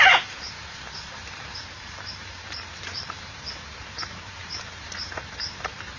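A single loud, short squeak that rises sharply in pitch, just after the start. Through the rest there is a faint insect chirp repeating about twice a second, with a few soft clicks and rustles.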